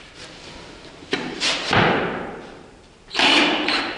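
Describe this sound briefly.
A few short knocks and scrapes as a cordless drill and a metal pivot plate are handled against a wooden bed-frame rail.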